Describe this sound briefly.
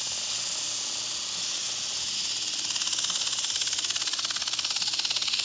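Fedders fan motor running with sandpaper held against its spinning shaft.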